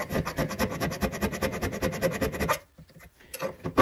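Hand file rasping on the brass of a small plane body as the iron seat is cleaned up, a faint, rapid, even scratching. It stops about two-thirds of the way through, and a couple of faint scrapes follow near the end.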